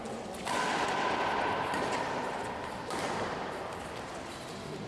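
Badminton rackets hitting the shuttlecock during a rally, with a loud strike about 0.5 s in that echoes and dies away over a couple of seconds, and a second sharp crack about 3 s in.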